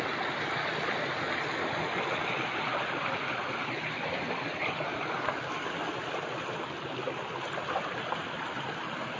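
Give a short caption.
Shallow rocky stream gushing over stones into a pool: a steady rushing and splashing of water.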